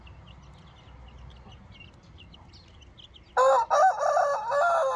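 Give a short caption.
Chickens clucking softly on and off.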